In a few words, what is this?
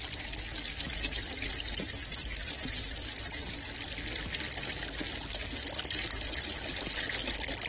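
running water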